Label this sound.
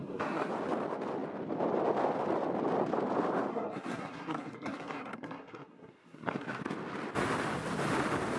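wind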